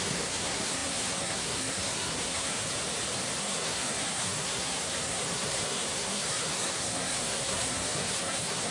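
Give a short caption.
Whitewater of a river cascade rushing over rock ledges, a loud, steady rush of water with no breaks.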